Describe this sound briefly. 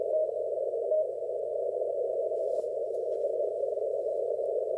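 Weak Morse code (CW) beacon keyed on and off just above a band of receiver hiss, heard through an Icom IC-7300 transceiver's 450 Hz CW filter.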